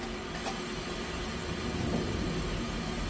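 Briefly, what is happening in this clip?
Steady machine-shop drone from running CNC machinery, an even rumbling noise with a steady hum through it and a few faint clicks.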